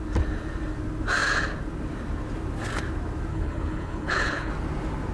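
A man breathing hard, with three heavy exhales about a second and a half apart, over a steady low hum inside a car. There is a short click just after the start.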